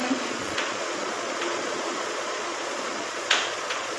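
Steady background hiss of a small room, with a few short scrapes of chalk on a blackboard, the strongest near the end.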